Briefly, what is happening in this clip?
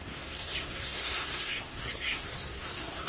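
Cricket chirping steadily in evenly spaced high chirps, with a few short bird calls now and then and a couple of faint knocks.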